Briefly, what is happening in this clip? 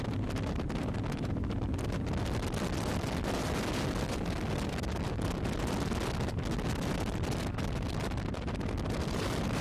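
Motorcycle engine running at a steady cruising speed under heavy wind noise on the microphone.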